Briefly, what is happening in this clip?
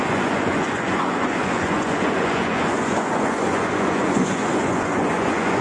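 Hurricane-force wind and driving rain, a loud, steady rushing hiss with no letup.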